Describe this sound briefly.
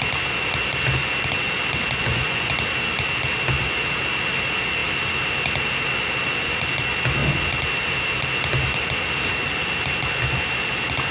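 Computer mouse clicks and keyboard key presses: irregular sharp clicks, many in quick pairs, scattered throughout, over a faint steady high-pitched tone.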